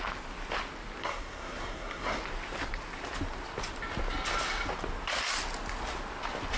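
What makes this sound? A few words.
footsteps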